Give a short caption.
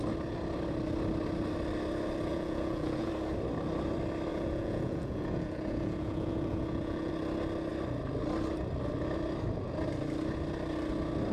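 Honda CRF450X dirt bike's single-cylinder four-stroke engine running at a fairly steady cruise on a dirt road, its pitch rising and dipping slightly now and then.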